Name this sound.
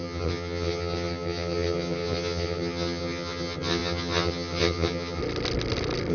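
vehicle engine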